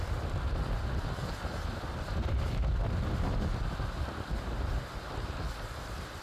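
Strong wind buffeting the microphone in gusts, loudest about two seconds in, over the steady rush of a small waterfall cascading over rocks.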